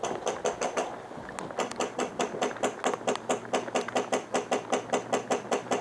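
A rapid, even run of sharp clicks and knocks, about five a second, lasting several seconds and stopping shortly before a single sharper click.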